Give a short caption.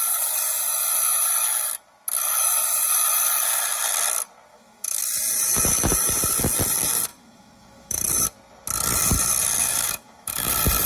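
Bench belt sander grinding a point onto a steel seat-webbing hook clip held in locking pliers, with sparks flying. The grinding hiss runs in several stretches broken by sudden short gaps, and the later stretches carry heavier rumbling as the clip is pressed to the belt.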